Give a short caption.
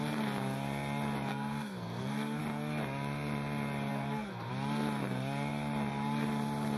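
Dolmar MS-4510 brush cutter's 45 cc two-stroke engine running at high revs while its three-blade knife cuts grass.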